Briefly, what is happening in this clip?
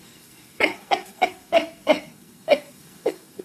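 A dog barking: one short bark.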